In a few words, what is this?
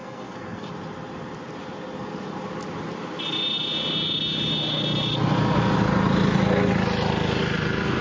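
engine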